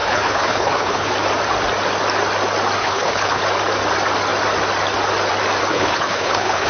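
Shallow stream flowing over stones: a faint, steady rush of water, with a low steady hum underneath.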